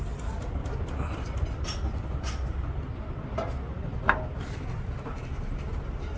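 Steady low background rumble with scattered light clicks and taps, and one sharper click about four seconds in.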